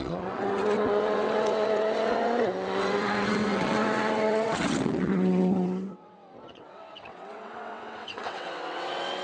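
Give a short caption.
Rally cars on a gravel stage, engines at high revs with gear changes and loose gravel under the tyres. Two passes are edited back to back.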